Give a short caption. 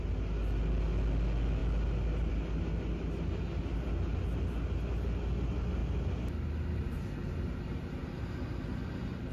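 Inside a moving city bus: a steady deep rumble of the engine and tyres as it drives.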